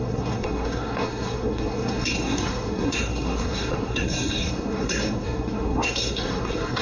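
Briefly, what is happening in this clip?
Metal fork clinking and scraping against a glazed ceramic plate: scattered single clinks.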